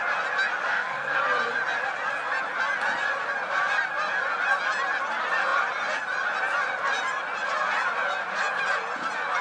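A large flock of geese flying overhead, many birds honking at once in a dense, unbroken chorus.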